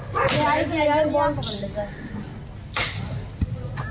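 A large black dog gives one drawn-out, wavering whine-bark lasting about a second, followed about two and a half seconds in by a single sharp crack.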